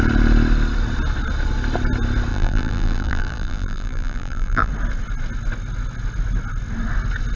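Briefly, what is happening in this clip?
BMW R1200GS Adventure's flat-twin engine pulling at low speed over a rough stony track.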